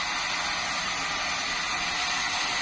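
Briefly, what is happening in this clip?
Vertical band sawmill running steadily, a continuous mechanical drone with a steady high whine, as red meranti timber is fed through the blade.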